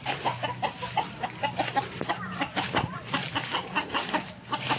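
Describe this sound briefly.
Free-range chickens clucking.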